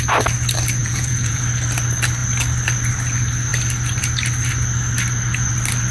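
A steady low hum with a thin, steady high tone above it, and scattered faint clicks and a brief rustle just after the start.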